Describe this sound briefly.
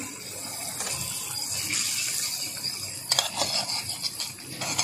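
Curry sizzling in a miniature iron kadai over a small wood fire, with a metal spoon clinking sharply against the pan and plate several times as fried fish is spooned in.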